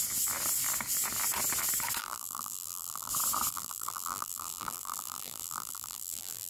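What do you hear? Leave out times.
Forest insects chirping in a rapid, even pulse.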